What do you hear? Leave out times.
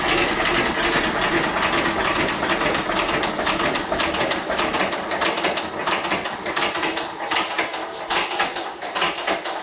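Listeroid single-cylinder slow-speed diesel engine running.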